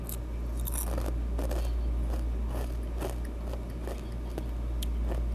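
Crunching and chewing Takis rolled tortilla chips close to the microphone: irregular crisp crunches, the sharpest about a second in, over a steady low hum.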